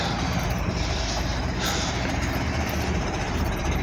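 Steady low rumble of nearby vehicle engines and traffic, with no sudden events.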